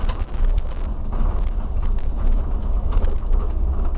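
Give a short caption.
Inside a regional coach's cab on the road: a steady low engine and road rumble whose engine note shifts in pitch, with a scattering of creaks and rattles from the bodywork and fittings.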